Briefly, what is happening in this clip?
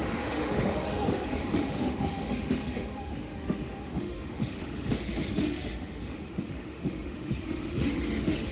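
Trains running through a railway station.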